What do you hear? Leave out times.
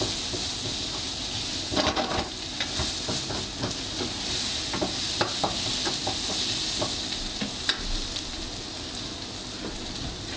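Food sizzling steadily in hot oil in a cooking pot while being stirred, a metal utensil clicking and scraping against the pot.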